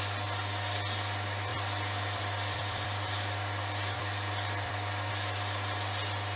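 Axminster Craft wood lathe running steadily with a strong, constant low hum, while fine 3000-grit sandpaper is held against the spinning pen blank, adding a faint even hiss.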